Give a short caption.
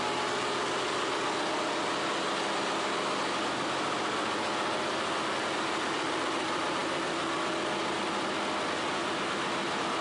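Steady, loud din of a ship's engine room.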